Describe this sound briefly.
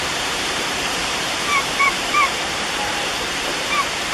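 Cockatiel giving short chirping calls in quick runs of three to five, repeated several times over a steady background hiss.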